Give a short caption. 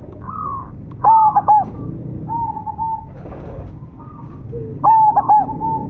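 Zebra dove (perkutut) cooing: phrases of short, pitched coos.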